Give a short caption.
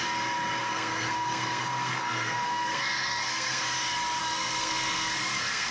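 18.5 kW five-disc Tesla (disc) sand pump and its electric drive motor running steadily at about 2,880 rpm, a loud even machine whine with a steady high tone.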